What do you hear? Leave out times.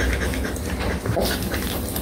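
A poodle panting steadily in quick short breaths.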